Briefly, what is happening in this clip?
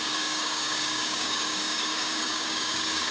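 Cordless drill running at a steady speed as its bit cuts into the head of a rivet.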